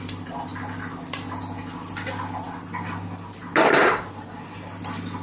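Whole spices crackling faintly in hot oil while they temper, over a steady low hum. A brief loud clatter about three and a half seconds in.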